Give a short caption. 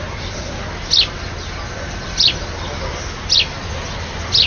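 A bird calling over and over.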